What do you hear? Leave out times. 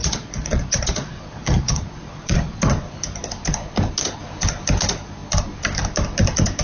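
Typing on a computer keyboard.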